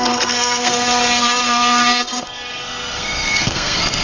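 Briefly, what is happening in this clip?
Rockwell Sonicrafter oscillating multi-tool, fitted with a coarse rough-cutting blade, cutting through plywood. It gives a steady buzzing tone that breaks off and resumes in short runs as the blade is pushed through.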